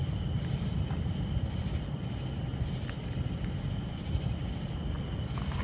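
Crickets chirping in a steady, faint chorus, with one faint click about three seconds in.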